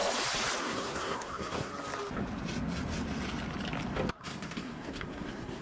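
A car tyre rolling onto a whole fruit and crushing it: a sudden loud crunching and splitting that lasts about a second, then continued crackling. About four seconds in, lighter crackles as a plastic sauce pouch is squashed under the tyre and bursts.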